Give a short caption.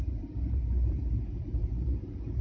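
Steady low rumble of an airliner cabin on final approach, engine and airflow noise heard from inside the cabin.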